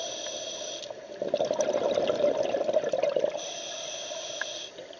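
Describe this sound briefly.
A scuba diver breathing through a regulator underwater.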